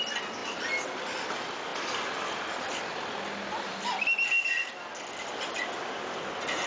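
Chao Phraya express boat running, a loud steady rush of engine, churning river water and wind on the open deck, with short high squeals at the start and about four seconds in.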